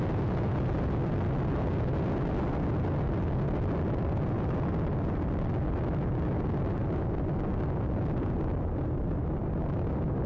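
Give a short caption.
Space Shuttle Atlantis's twin solid rocket boosters and three main engines during ascent: a loud, steady, deep rumble of rocket exhaust.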